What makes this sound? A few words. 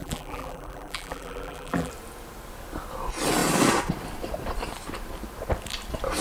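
noodle slurping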